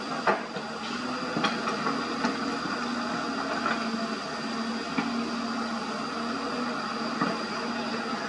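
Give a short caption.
Hyundai 220 hydraulic excavator working: its diesel engine runs steadily under load while the bucket digs earth and dumps it into a steel dump truck bed, with a steady high whine and scattered sharp knocks and clunks of bucket, soil and rock.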